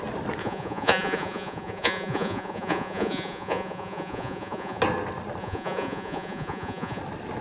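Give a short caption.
A metal ladle stirring thick, simmering adjika in a large metal basin, scraping through the sauce and knocking sharply against the basin's side several times, with a soft bubbling sizzle underneath.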